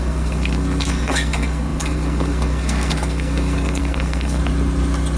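Baby goat chewing alfalfa pellets from a hand, heard as scattered small clicks over a steady low hum.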